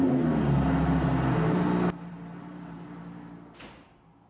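A car engine revving loudly, its pitch falling away as it settles, cut off abruptly about two seconds in; a quieter steady hum carries on after it, with a single click near the end.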